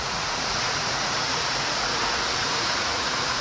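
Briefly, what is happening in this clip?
Steady background noise: an even hiss with a low rumble underneath, with no distinct events.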